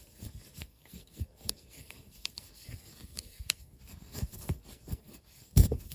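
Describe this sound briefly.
A pair of sunglasses being rubbed clean with a baby wipe right at the microphone: irregular rustles, light scrapes and small clicks of the frame.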